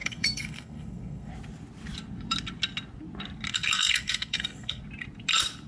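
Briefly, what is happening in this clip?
Light metallic clinks and clicks of tools working on a brake caliper while its pistons are pressed back, irregular.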